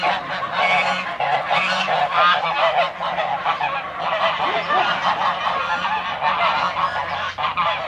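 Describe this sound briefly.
A flock of domestic geese, Toulouse geese among them, honking continuously, with many calls overlapping.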